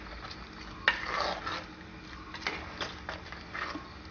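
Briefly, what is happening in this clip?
Steel ladle stirring crab curry in an earthenware pot, with scattered scrapes and knocks of the ladle against the pot.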